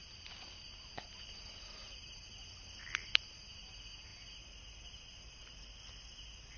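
Night chorus of crickets and other insects trilling steadily, with two sharp clicks close together about three seconds in.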